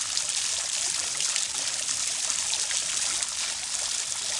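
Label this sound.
fountain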